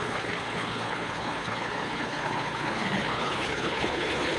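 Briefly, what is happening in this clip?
Massey Ferguson 385 tractor's four-cylinder diesel engine running hard under a heavy load, pulling an overloaded sugarcane trolley.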